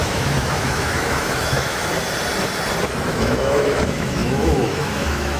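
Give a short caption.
Miele Triflex HX2 cordless stick vacuum running steadily as it is pushed over a floor, on its minimum power setting.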